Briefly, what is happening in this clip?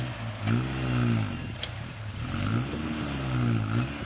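Toyota Hilux engine revving up and down in repeated surges as the bakkie struggles to climb out of a muddy stream crossing.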